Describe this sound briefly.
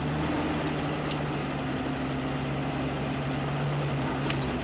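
Off-road vehicle's engine running steadily at low speed on a dirt trail, heard from inside the cabin, its pitch wavering slightly. Scattered clicks and knocks from the vehicle come through over the engine, in clusters.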